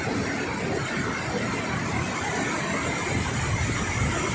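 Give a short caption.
Mountain stream of white water rushing steadily over rocks.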